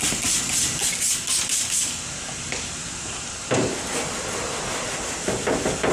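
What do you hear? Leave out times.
Clay bar rubbed back and forth over car paint to lift epoxy paint overspray.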